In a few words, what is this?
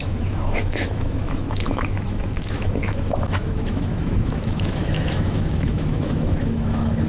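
chewing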